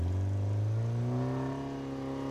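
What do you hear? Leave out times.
Engine of a tube-frame trial 4x4 buggy revving up and down in repeated swells.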